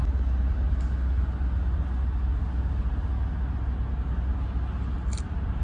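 Steady low rumble of room noise with a faint hiss, and a single short click near the end.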